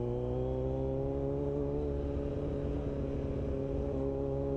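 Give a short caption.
Loud motorcycle engine and exhaust under way, its pitch climbing as the revs build, holding, dropping and climbing again.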